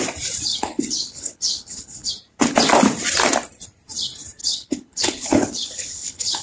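Dry earthy sand chunks crushed and crumbled by hand, giving irregular crunchy crackles and gritty rustling. A longer, louder stretch of crunching comes about two and a half seconds in.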